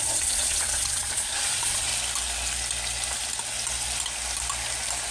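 Diced raw potatoes sizzling as they are scraped into hot oil in a nonstick frying pan; the sizzle jumps up as they first hit the oil. A metal spoon clinks now and then as it scrapes them out of a glass bowl.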